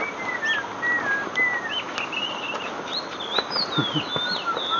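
Bird calls: a run of clear whistled notes that slide up and down in pitch, lower-pitched through the first two seconds, then higher and quicker from about three seconds in.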